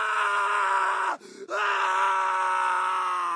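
A person screaming: two long held cries with a short break for breath between them, the second falling in pitch as it dies away.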